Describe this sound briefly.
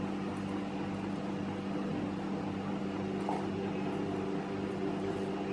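A steady low electrical hum from a running appliance motor.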